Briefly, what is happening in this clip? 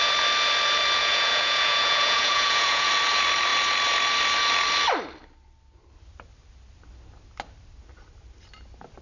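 Hand-held rotary tool with a small abrasive cut-off wheel grinding the peened-over studs off a steel mirror back plate, to open up the worn ball-and-socket joint.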